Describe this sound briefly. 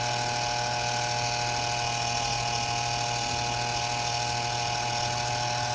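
Model chairlift running: the steady whir and hum of its small electric drive motor, with the haul cable running over the tower's sheave wheels.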